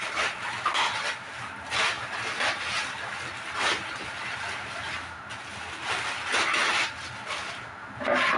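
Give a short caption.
Gloved hands handling bok choy and kitchenware at a kitchen sink.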